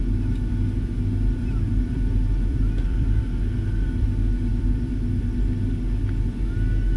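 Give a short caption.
Boeing 757 cabin noise while taxiing: a steady low rumble from the engines at idle, heard through the fuselage beside the window.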